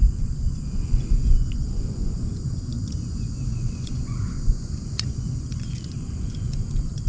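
Steady high-pitched drone of insects, with low handling rumble and a few short clicks, the sharpest about four and a half seconds in, while pliers work a hook out of a fish's mouth.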